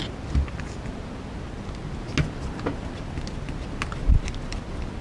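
A few light, scattered clicks and ticks from handling the small plastic wheel and tyre of a Mini-Z RC car, with one dull low bump about three and a half seconds in.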